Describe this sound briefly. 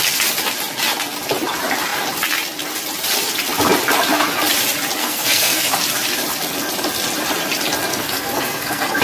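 Water splashing as a person bathes, pouring water over the head and body, with several sharper splashes along the way.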